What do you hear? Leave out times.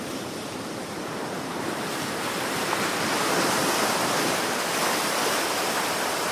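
Powerful ocean surf.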